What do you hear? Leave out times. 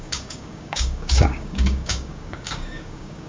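Typing on a computer keyboard: about a dozen irregular keystroke clicks in short runs with pauses between them.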